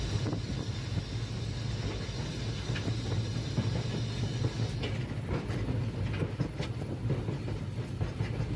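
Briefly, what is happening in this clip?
A metre-gauge heritage train hauled by a Haine-Saint-Pierre steam locomotive running along the line, heard from the front of the train: a steady rumble of wheels on rail with a few faint clicks over the track.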